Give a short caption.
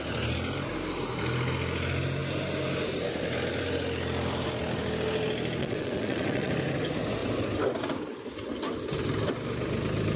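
Mahindra 275 DI Eco tractor's three-cylinder diesel engine running under load while pulling a loaded trolley, its engine speed rising and falling.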